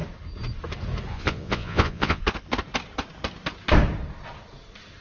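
A car's rear door knocked open from inside, then a run of quick clicks and rustling as someone climbs out, and a loud thump about three and a half seconds in as the door is slammed shut.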